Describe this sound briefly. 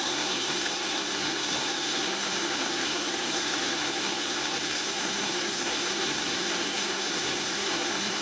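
Metal-cutting band saw with an Amada Chip Breaker bimetal (M42 high-speed-steel edge) blade cutting through 8-inch carbon steel round bar: a steady hum with a constant low tone and higher whining tones over a hiss.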